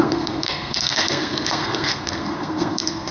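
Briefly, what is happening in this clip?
Clear plastic film crinkling and tearing as sticky rubber tire-repair plug strips are pried and peeled apart with pliers.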